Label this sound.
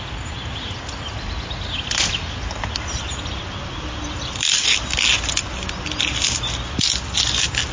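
knocks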